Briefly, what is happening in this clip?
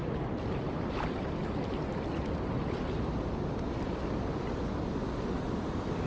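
Steady rush of fast, turbulent river water below a low dam, with wind buffeting the microphone.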